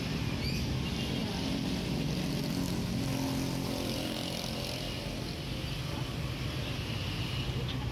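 Steady motor traffic: vehicle engines running with a continuous low rumble.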